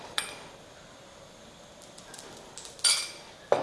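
A few faint clinks of kitchen utensils: a small click about half a second in and a brief, sharper clink or scrape about three seconds in, with quiet between.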